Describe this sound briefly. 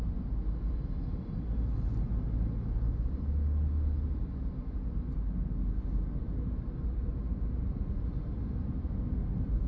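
Car driving on the road.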